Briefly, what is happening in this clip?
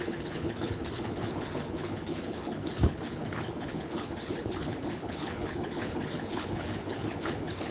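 Milk squirting from a cow's teats into a steel bucket as she is milked by hand: a rapid, even rhythm of squirts striking the pail.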